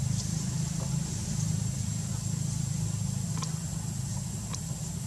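A steady low engine-like hum, with a thin high steady whine above it and two faint sharp clicks about three and a half and four and a half seconds in.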